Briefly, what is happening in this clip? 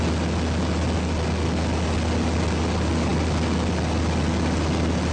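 Steady low drone of an aircraft's engines, heard from aboard the aircraft.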